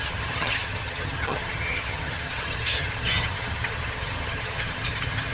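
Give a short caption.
Mustard seeds frying in hot oil in a steel pan: a faint steady sizzle with a few sharp pops scattered through it, about four or five in all, as individual seeds pop.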